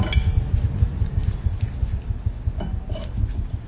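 Flathead screwdriver prying a 2018 Honda Accord's rear brake pad out of its steel caliper bracket: scattered sharp metallic clinks and scrapes with brief ringing, over a low background rumble.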